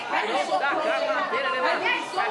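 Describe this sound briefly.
A woman praying aloud into a microphone, speaking in tongues, with other voices praying at once behind her.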